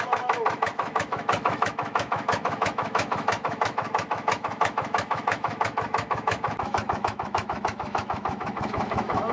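Small motorboat's engine idling with a quick, even putting beat.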